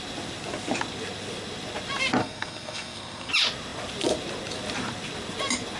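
Kitchen knife cutting a cake and scraping on a glass plate: a few short squeaks about two and three seconds in, the loudest sliding down in pitch. A sharp clink about four seconds in as the knife is set down on a china saucer, and a lighter click near the end.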